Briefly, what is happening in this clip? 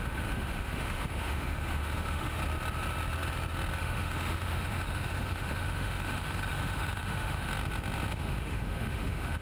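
Yamaha Ténéré 250 motorcycle riding on asphalt, picked up close to the front wheel: a steady rush of wind and tyre noise over the single-cylinder engine.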